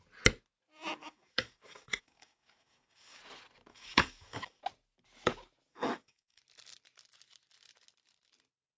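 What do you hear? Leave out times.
Cardboard box and foam packing being opened and handled: scattered short scrapes, rustles and taps of cardboard, with a few sharp snaps.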